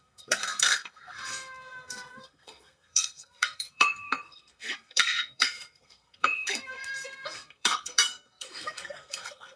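Spoon and fork clinking and scraping against a plate and a metal serving bowl during a meal, many sharp clinks. Several times an animal gives a short, steady-pitched call of about a second.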